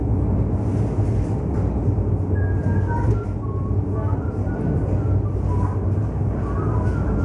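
Zugerbergbahn funicular car running uphill: a steady rumble of its wheels on the rails, with a low hum. A scatter of short, high chirps comes about two and a half to six and a half seconds in.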